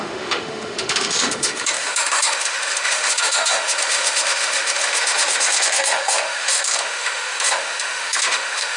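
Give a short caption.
A cordless drill boring into a truck's steel frame rail, in loud bursts. After cuts in the sound, tool work on the bracket bolt follows, ending in a long run of rapid clicking from a ratcheting wrench.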